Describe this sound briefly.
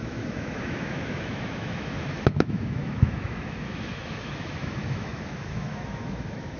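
Aerial firework shells bursting: about a dozen sharp booms at irregular intervals, some in quick pairs, over a steady rush of waves on the shore.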